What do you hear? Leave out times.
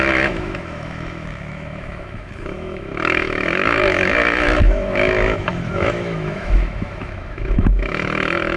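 Motocross bike engine heard from on the bike as it is ridden hard round a dirt track, revving up and easing off over and over as the rider works the throttle through the straights and turns. Several sharp knocks stand out.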